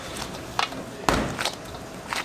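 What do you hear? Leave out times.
Irregular knocks, scrapes and clatters of stainless steel bowls as a large mass of bread dough is handled, lifted out of a mixer bowl and set into another bowl, over a faint steady hum.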